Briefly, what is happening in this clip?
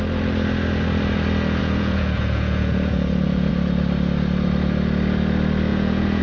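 KTM Duke 390 single-cylinder engine running through an Akrapovic racing-line exhaust while riding.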